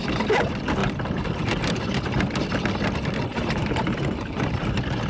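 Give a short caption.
Wooden carriage cart rolling over a dirt track, a steady rumble of wheels with constant small rattles and knocks, with wind.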